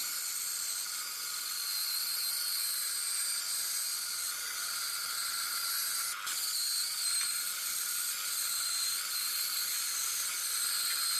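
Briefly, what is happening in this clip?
Bench-top band saw running and ripping a wooden board along its fence: a steady high-pitched whine with the hiss of the blade cutting.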